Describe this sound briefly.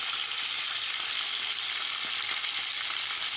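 Pieces of fish frying in hot oil in a skillet.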